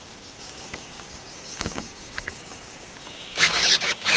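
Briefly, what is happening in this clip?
Steady, faint, high-pitched insect chorus with a few small clicks.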